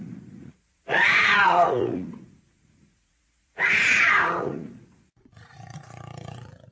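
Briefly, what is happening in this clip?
Leopard calling.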